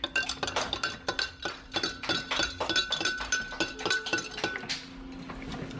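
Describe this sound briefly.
A metal spoon clinking rapidly against the inside of a ceramic mug as coffee is stirred, with a ringing tone from the mug.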